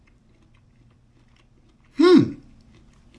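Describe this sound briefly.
Knife and fork cutting through a crisp-breaded pork chop on a ceramic plate: light scraping.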